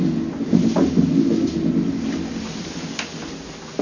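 ASEA Graham traction elevator giving a low rumble that fades away over a few seconds, with a sharp click about a second in and lighter clicks later, as the car comes to rest and its doors open.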